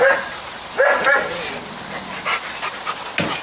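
German Shepherd giving short, high yelping barks in quick runs: three at once, then three more about a second later. A single sharp knock comes near the end.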